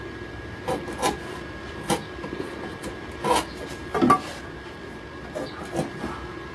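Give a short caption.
Wooden frame stock and marking tools being handled on a workbench: irregular light knocks and clicks, with a few longer scratching strokes of a pencil drawing layout lines on the wood.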